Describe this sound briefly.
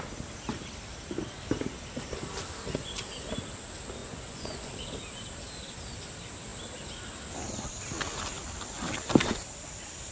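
Garden ambience: a steady high-pitched insect drone with faint scattered bird chirps.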